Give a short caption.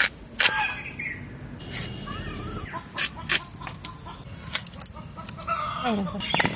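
A steel blade cutting raw mankochu (giant taro): several sharp, crisp cracks at uneven spacing. This crackling is a sign of good taro that will not make the throat itch. A hen clucks a few times in between.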